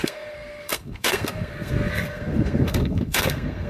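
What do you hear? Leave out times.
Paslode XP cordless framing nailer firing four nails, sharp combustion cracks from its fuel-cell-and-battery piston, with the tool's fan whirring briefly after the first and last shots. Wind rumbles on the microphone throughout.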